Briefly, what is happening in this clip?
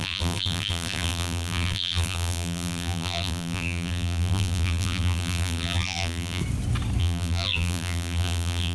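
Birds chirping and calling in short, scattered notes, some sliding sharply downward in pitch, over a steady low hum.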